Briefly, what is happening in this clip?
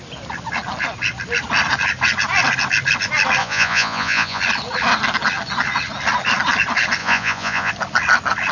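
A flock of domestic ducks quacking.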